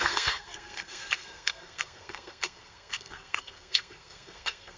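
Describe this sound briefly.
A person slurping and chewing vermicelli noodles.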